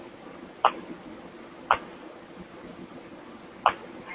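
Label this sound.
computer mouse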